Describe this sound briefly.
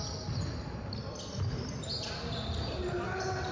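Sounds of a basketball game in a large hall: a ball bouncing on the court as sharp thuds, and players calling out, all with the hall's echo.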